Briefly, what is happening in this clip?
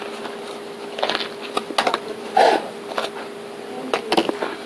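A person biting and chewing a crunchy Cheetos-topped burger, heard as faint scattered crunches and clicks.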